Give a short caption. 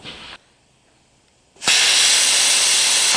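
Handheld plasma cutter cutting a steel bracket.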